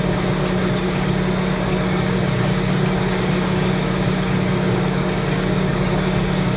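An engine idling steadily, a continuous low hum with no change in speed.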